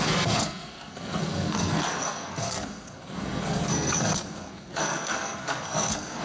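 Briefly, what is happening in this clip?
Automatic flat-surface labeling machine running.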